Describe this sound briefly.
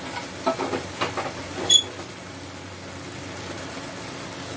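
Pot of papaya and coconut-milk broth simmering on the stove with a steady bubbling hiss.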